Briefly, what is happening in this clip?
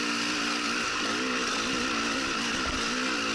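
Dirt bike engine running under load on a trail ride, its pitch rising and falling continually with the throttle, over constant wind and rolling noise.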